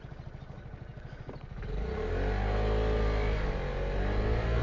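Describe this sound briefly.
Motor scooter's small engine idling.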